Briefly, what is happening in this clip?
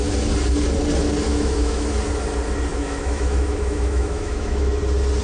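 Percussion ensemble holding a storm-like texture: a steady low rumble under several sustained ringing tones from a large gong played with a mallet, with a light hiss on top.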